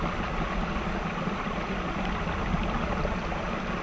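Steady rush of running water from a small cascade falling into the pond, with a low rumble underneath.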